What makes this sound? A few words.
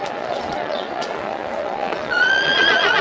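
horse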